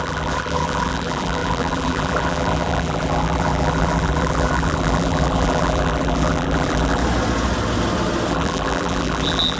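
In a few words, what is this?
car horn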